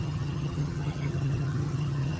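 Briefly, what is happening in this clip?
A steady low hum runs throughout, with faint voices chattering in the background.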